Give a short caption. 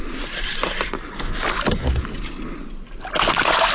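A hooked smallmouth bass splashing and thrashing at the surface beside a kayak, with water sloshing against the hull, a few sharp knocks.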